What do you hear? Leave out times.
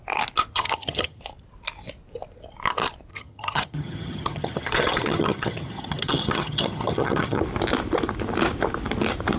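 Close-miked biting and chewing of chocolate-coated ice cream bars: the hard chocolate shell cracks and crunches in quick, irregular snaps with each bite, between softer chewing.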